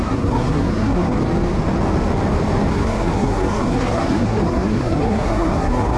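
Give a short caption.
KTM 1290's V-twin motorcycle engine under way, its pitch climbing under throttle and dropping back at each gear change several times, over a steady rush of wind and road noise.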